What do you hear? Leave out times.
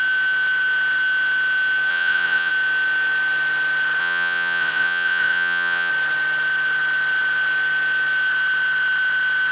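The motor and propeller of an FPV model aircraft, recorded by its onboard camera.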